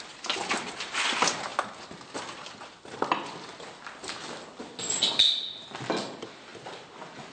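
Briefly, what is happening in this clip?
Footsteps crunching and scraping over debris on a concrete floor, irregular steps.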